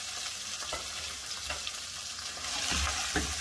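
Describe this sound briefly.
Boiled mutton pieces sizzling as they fry in hot desi ghee with whole spices, stirred with a spatula that scrapes and knocks against the pot.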